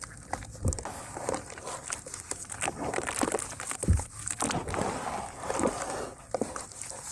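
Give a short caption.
Hands squeezing and squishing wet cement paste in a plastic tub: an irregular run of wet squelches and sloshes.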